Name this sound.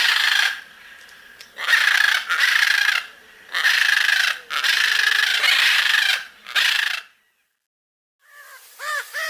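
parrot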